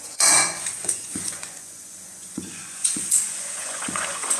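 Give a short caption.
Puri deep-frying in hot oil in a metal kadhai.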